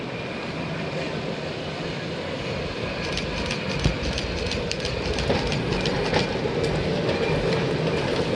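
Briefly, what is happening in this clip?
Vintage electric tram with its trailer car rolling past on the track, wheels clicking over rail joints, running noise swelling as it passes.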